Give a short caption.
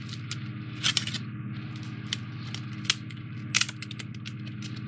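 Die-cut pieces being pressed out of a CubicFun foam-board puzzle sheet by hand.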